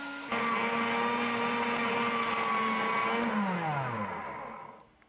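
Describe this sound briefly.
Electric paper shredder: a few faint clicks of paper handling.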